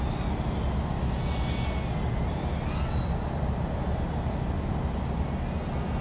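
Small FPV racing quadcopters' brushless motors whining faintly, the pitch rising and falling in short glides as the throttle changes, over a steady low rumble.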